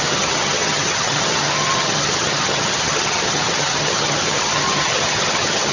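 Steady outdoor background hiss with a constant high drone, and a faint short whistled note twice, about one and a half and four and a half seconds in.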